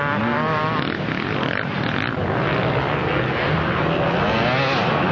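Several dirt bike engines running together, their pitch rising and falling as the riders work the throttles; a rising rev just after the start.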